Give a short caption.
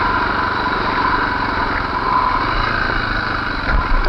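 Yamaha TT600R's single-cylinder four-stroke engine running under way on a dirt track, with wind rush on the camera microphone.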